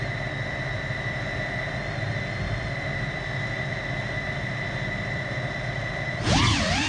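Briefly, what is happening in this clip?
GEPRC CineLog35 FPV cinewhoop's brushless motors and ducted propellers.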